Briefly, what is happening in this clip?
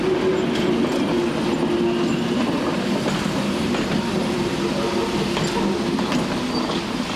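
Vintage 600-volt electric railcar towing the unpowered ET 91 glass railcar past at low speed.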